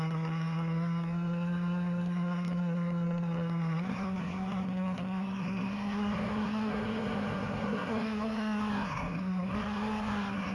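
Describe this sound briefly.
Motorcycle engine running under load as the bike is ridden hard on a twisty road, its note rising and falling with the throttle and jumping abruptly up or down at each gear change, several times, over a constant rush of noise.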